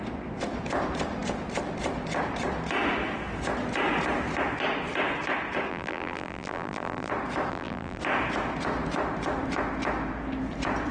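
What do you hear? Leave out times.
Kitchen knife chopping carrots into thin matchstick strips on a plastic cutting board.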